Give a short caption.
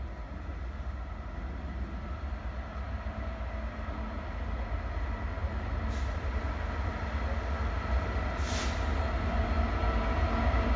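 Colas Class 66 diesel freight locomotive, with a two-stroke V12 engine, approaching and passing at speed.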